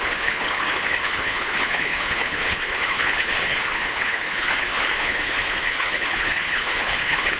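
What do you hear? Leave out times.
River rapids rushing steadily around an inflatable raft.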